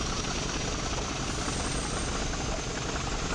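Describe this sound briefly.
Class 50 diesel-electric locomotive 50015's English Electric 16CSVT V16 engine working hard under load ("thrash"), heard from the leading coach.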